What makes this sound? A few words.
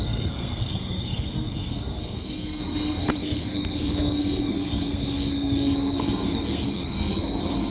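insects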